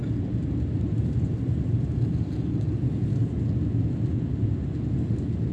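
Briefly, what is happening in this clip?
Steady low rumble of a jet airliner's cabin noise, engines and rushing air heard from a window seat during the climb after takeoff.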